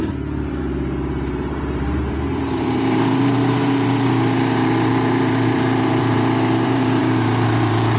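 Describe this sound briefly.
Vintage truck engine running as it pulls away.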